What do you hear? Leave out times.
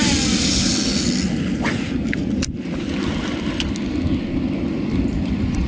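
Small boat's electric trolling motor running with a steady hum as the boat moves across the pond.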